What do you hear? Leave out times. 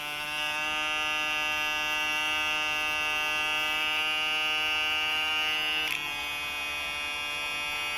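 Lim Hair Devourer cordless hair clipper running with a new blade fitted: a steady motor buzz with many overtones, its pitch shifting slightly a couple of times. The clipper is loud, but that is normal for this model, not a fault.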